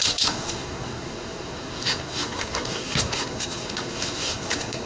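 Small kitchen handling noises: a quick cluster of plastic clicks from a ring of measuring spoons at the start, then scattered light clicks and rustles as raw ribs and their meat trays are handled, with one dull thump a little after three seconds in.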